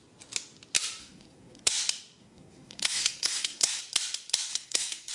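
Revolver's action clicking as it is worked by hand: a few single sharp metallic clicks, then from about three seconds in a quick run of clicks, several a second.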